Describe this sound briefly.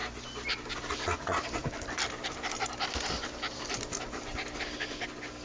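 Dog panting close up, with a few short knocks and scuffs.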